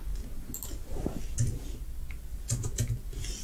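Computer keyboard typing: a few separate keystrokes as a short string of characters is entered.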